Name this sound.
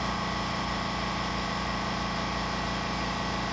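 air compressor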